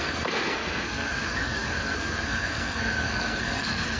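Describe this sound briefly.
Glass tempering furnace line running: a steady mechanical noise with a constant high whine.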